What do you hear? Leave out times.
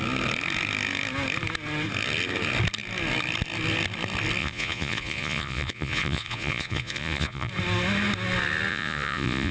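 Two-stroke Suzuki RM motocross bike engine revving hard and backing off as it is ridden through the gears, its pitch rising and falling.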